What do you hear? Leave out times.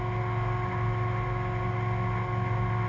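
Outboard motor running steadily at speed with the boat under way, heard from on board.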